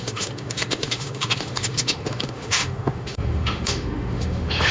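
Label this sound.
phone parts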